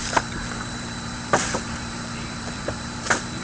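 Cardboard card box and a foil-wrapped card pack handled on a table: a few scattered taps and knocks, the sharpest about one and a half seconds in, over a steady background hum.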